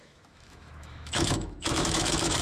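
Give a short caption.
A few scattered metal knocks.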